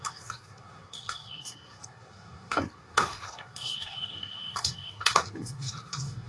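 Hand mixing boiled rice and curd in a steel bowl: scattered soft clicks and taps of fingers and wrist against the bowl, with two brief high ringing tones.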